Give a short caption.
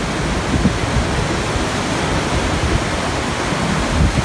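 Ocean surf breaking and washing over sandstone rocks, with wind on the microphone.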